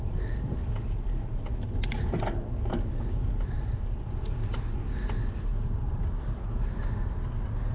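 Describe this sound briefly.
Wind rushing over a bike-mounted GoPro HERO 12's microphone while riding on asphalt, a steady heavy low rumble with tyre noise, broken by occasional clicks and rattles from the bike.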